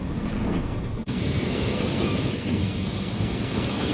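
A 1930s wooden Lisbon tram running along its rails, heard from inside the car: a steady rumble and rattle of the wheels and body. The sound drops out for an instant about a second in, then goes on with more hiss.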